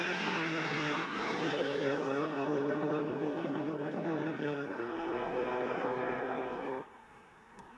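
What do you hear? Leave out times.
Rally car engines under power on a stage road, one car after another.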